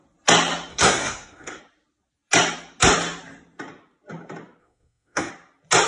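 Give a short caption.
Ball-peen hammer striking a brass drift punch to drive a ball joint out of a snowmobile's lower A-arm: a steady run of sharp metallic blows, often two in quick succession, each ringing briefly.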